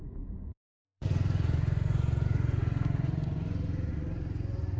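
Vehicle noise, then a brief total cut-out of sound about a second in. After it, a motorcycle engine runs steadily close by with a fast, even pulsing beat.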